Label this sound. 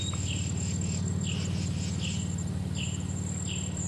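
insects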